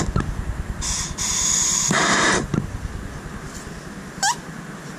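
Handheld gas torch flame hissing against a metal boat emblem in short bursts, loudest at the start and again about two seconds in. It then goes quieter, with one short rising chirp about four and a half seconds in.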